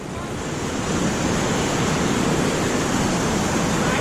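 Roar of white-water rapids rushing around an inflatable raft, growing louder over the first second and then steady.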